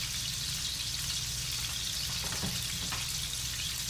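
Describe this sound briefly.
Fish frying in oil in a stainless steel pan: a steady sizzle.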